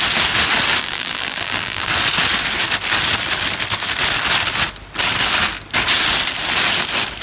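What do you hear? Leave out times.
Thin plastic carrier bag crinkling and rustling as hands untie its knotted handles and pull it open. The crinkling is continuous.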